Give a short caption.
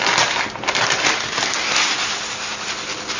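Plastic bag crinkling and rustling as it is handled.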